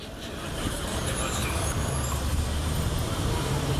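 A nearby motor vehicle's engine running at a low, steady pitch, growing louder over the first second and then holding, over street traffic noise.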